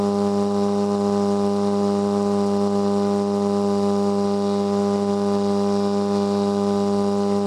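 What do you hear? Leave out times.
Model airplane's motor and propeller heard from a camera riding on the plane.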